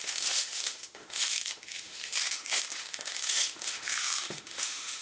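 Dry, papery onion skin crackling and rustling as it is peeled off a halved onion by hand, with a light knock on the wooden cutting board about four and a half seconds in.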